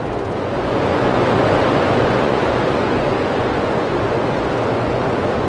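Falcon 9 first stage's nine Merlin engines at liftoff: a loud, steady rushing rumble that swells about half a second in and then holds.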